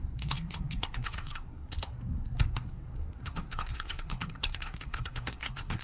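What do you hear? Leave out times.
Fast continuous typing on a Rakk Lam-Ang Pro mechanical keyboard fitted with clicky Kailh Box White switches, a dense stream of key clicks.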